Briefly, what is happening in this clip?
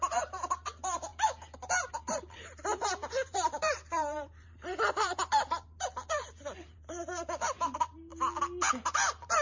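Baby laughing hard in quick repeated bursts of giggles while being tickled under the chin.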